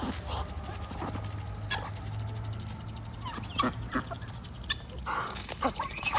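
Chickens and ducks clucking and calling as they feed, with short sharp clicks of beaks pecking wheat grain from a wicker basket.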